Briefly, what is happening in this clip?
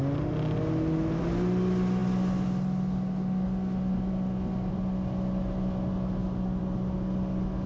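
Jet ski engine accelerating hard.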